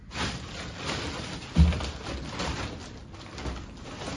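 Plastic packaging rustling and crinkling as a parcel is handled, with a dull thump about two seconds in.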